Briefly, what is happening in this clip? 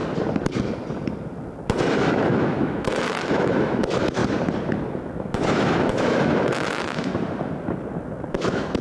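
Aerial fireworks from a Crackling Brocade and King's Crown Gold Brocade combo firing shot after shot, about a dozen in all at irregular intervals.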